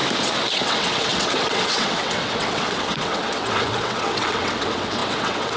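Steady rain falling, with footsteps on wet concrete in the first couple of seconds and one sharp click about three seconds in.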